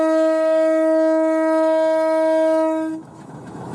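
Bangladesh Railway diesel locomotive's horn sounding one long steady blast that cuts off about three seconds in, followed by the rising rumble of the engine and train as it rolls along the platform.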